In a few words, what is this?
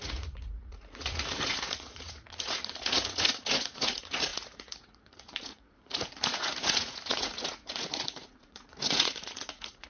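plastic wrapping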